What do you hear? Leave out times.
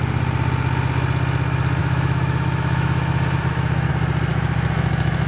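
Wood-Mizer LX150 portable band sawmill running, its engine working steadily as the band blade saws through a red pine log.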